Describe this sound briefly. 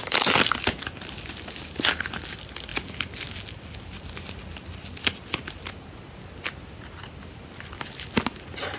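Plastic wrappers of soft modelling-clay packs crinkling and tearing, with sharp scissor snips cutting them open.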